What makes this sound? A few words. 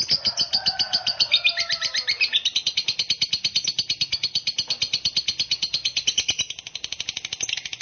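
lovebird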